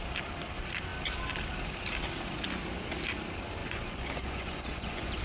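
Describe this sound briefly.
Hoe blade chopping into dry, hard soil.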